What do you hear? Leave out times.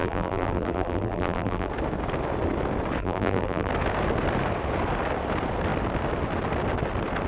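Heavy wind buffeting on a chest-mounted microphone while riding a 2013 Kawasaki Ninja 300 motorcycle.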